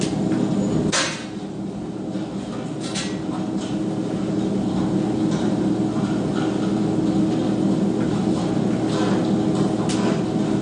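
A steady low droning hum with a few scattered sharp knocks and crackles. The loudest knock comes just under a second in, and the hum dips briefly after it.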